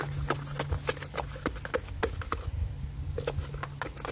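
A rod tamping a paper wad down a cardboard confetti-cannon tube onto a golf ball: a run of quick knocks, about three or four a second, with a short pause about two-thirds of the way through.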